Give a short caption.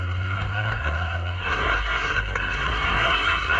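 Yamaha YXZ1000R side-by-side's three-cylinder engine heard from inside the open cab, driven hard and revving up and down as it changes gear.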